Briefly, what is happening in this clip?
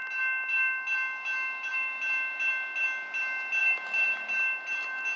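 Railroad crossing warning bell ringing in quick, even strokes. It starts suddenly as the crossing signals activate for an approaching train.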